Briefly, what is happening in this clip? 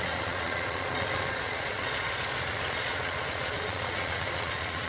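Amtrak passenger train's stainless-steel coaches rolling past close by: a loud, steady rumble of steel wheels on the rails.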